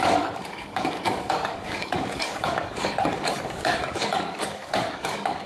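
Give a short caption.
Manual sliding fruit slicer cutting an orange: the pusher box is slid back and forth over the stainless steel blade, each stroke giving a plastic-and-metal clack.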